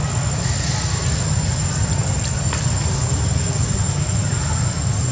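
Steady outdoor background noise: a low rumble with a constant high-pitched whine above it, and a few faint ticks about two and a half seconds in.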